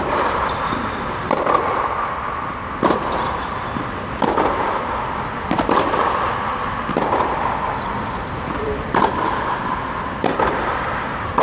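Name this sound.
tennis ball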